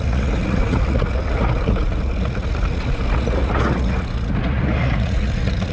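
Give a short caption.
Steady wind buffeting on a bike-mounted action camera's microphone, with knobby mountain-bike tyres rolling over a dirt trail, while riding an electric mountain bike.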